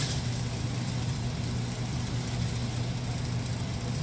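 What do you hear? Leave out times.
Industrial exhaust fan running with a steady low hum. Over it, used cat litter is tipped from plastic litter boxes into a plastic trash bag, in bursts of rattling and rustling.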